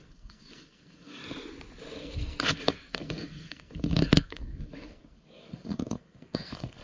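Irregular rustling, crinkling and clicking handling noises, like gear or clothing being moved, with the loudest crackles around two and a half and four seconds in.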